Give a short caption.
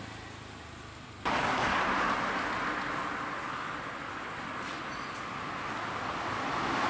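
Road traffic: vehicles passing, engine and tyre noise swelling and fading away.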